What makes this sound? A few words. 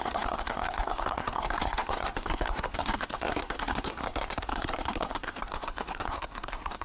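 horse hooves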